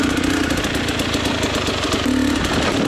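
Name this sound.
dirt bike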